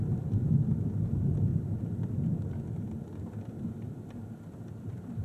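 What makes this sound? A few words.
thunder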